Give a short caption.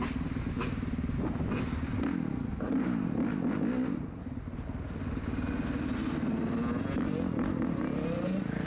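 Dirt bike engine running under way, its revs rising and falling again and again as the bike speeds up and eases off, with wind noise on the microphone.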